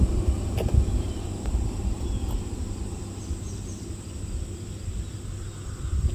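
Roadside outdoor ambience: insects buzzing in one steady high tone over a low, uneven rumble, with a single sharp click about half a second in.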